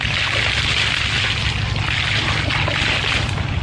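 Water poured from a plastic bucket over a person's head, splashing down his body onto the ground for about three and a half seconds and tailing off near the end.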